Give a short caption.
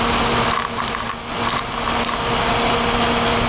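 Electric arc from a 13.8 V, 23 A power-supply lead held against a motherboard's northbridge chip.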